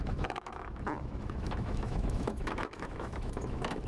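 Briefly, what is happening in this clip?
Old single-cylinder-style diesel inboard of a wooden clinker boat running steadily with a low, even beat, with wind buffeting the microphone.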